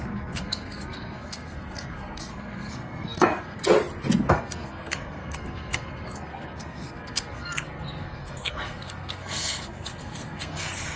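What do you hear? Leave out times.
Close-miked eating sounds: chewing, with small clicks of chopsticks against the plate.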